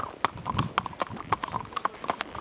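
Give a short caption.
Several horses' hooves clip-clopping on an asphalt road, their hoofbeats overlapping in an uneven patter of sharp clops.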